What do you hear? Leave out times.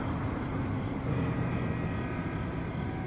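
A steady low rumbling drone with a faint hum, unchanging throughout.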